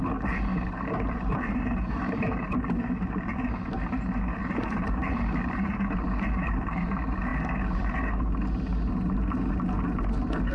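Ride noise from a mountain bike on a dirt singletrack: steady wind buffeting on the camera microphone with the rumble of tyres rolling over dirt and leaves, and scattered clicks and rattles from bumps.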